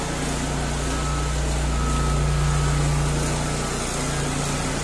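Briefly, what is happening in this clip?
Gener HK764 764 cc V-twin petrol engine running steadily, driving a ride-on power trowel as it works across a concrete floor, with small swells in engine level.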